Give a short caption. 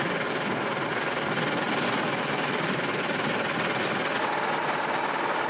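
Tractor engine running steadily.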